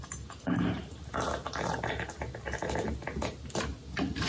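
Just-boiled water pouring from an electric kettle into a mug, splashing as it fills, with a knock less than a second in.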